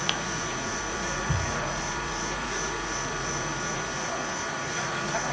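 Steady electrical hum over quiet room tone, with a faint click just under half a second in and a soft low thump about one and a half seconds in.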